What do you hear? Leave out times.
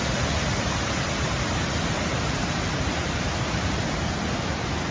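Fast-flowing muddy floodwater rushing: a steady, unbroken rushing noise.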